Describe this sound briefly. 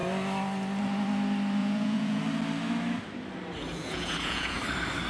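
Rally cars at full speed on a gravel forest stage, one after another, their engines revving up and dropping with each gear change and lift off the throttle.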